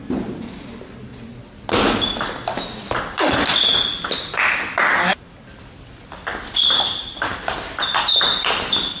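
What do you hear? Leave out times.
Table tennis ball clicking back and forth between the table and the rubber-covered bats in three bursts of rapid exchanges, with quiet pauses between them.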